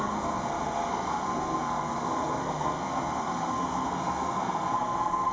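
Steady roar of a large waterfall and fast river, an even rushing noise with a faint high whine running through it.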